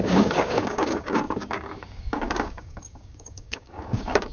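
Clicks, rattles and rustling as a mobile radio's microphone cord, power cables and connectors are handled and plugged in, in short irregular bursts.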